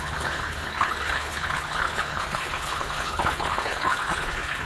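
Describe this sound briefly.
Chicken drumsticks deep-frying in hot oil in a disco: a steady sizzle full of small pops and crackles.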